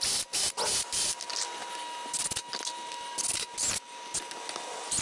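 A power driver driving screws up through the pre-drilled two-by-fours into the wooden seat struts, running in a string of short bursts with brief pauses between them.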